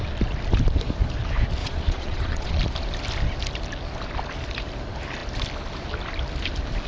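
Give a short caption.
Wind buffeting the microphone in a constant low rumble, with many irregular small splashes and slaps of choppy water against a kayak's bow as it is paddled.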